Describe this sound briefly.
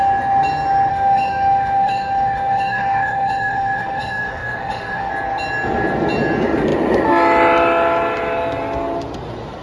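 G scale model trains running, with a steady high-pitched whine through most of the clip.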